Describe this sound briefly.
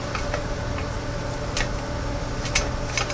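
Light clicks and taps of hands handling a plastic scale model aircraft.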